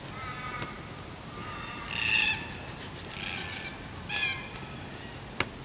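Birds calling: a series of short calls, the loudest about two seconds in, with three more spread through the rest. A few sharp pops, one near the start, one about half a second in and one near the end, come from a wood campfire crackling.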